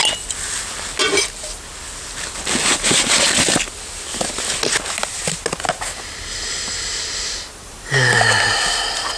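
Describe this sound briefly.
Zippers on a Savotta Jääkäri XL rucksack being pulled open in a series of separate rasping strokes, with fabric and gear rustling as items are taken out of the pack.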